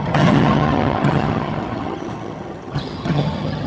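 Futsal ball struck and bouncing on a wooden gym floor: one loud thud about a third of a second in that echoes through the hall, then a few fainter knocks.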